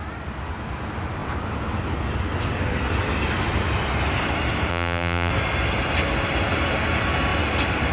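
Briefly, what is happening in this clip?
Vehicle noise.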